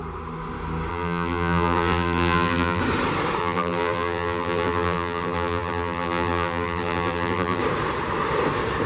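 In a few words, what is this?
passenger train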